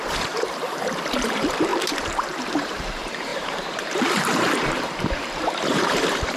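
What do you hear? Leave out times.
Shallow river water flowing and rippling.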